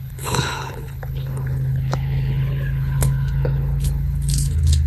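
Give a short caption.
A round hand stone rubbing and knocking on a flat grinding stone (Nepali silauto and lohoro) as spices are ground.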